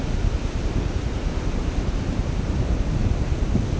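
Strong wind blowing across a head-mounted GoPro microphone that has no proper wind muffler: a steady low rumble with small surges.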